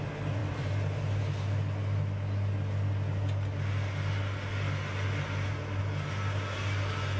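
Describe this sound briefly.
Slipform concrete paver running steadily: a constant deep machine hum.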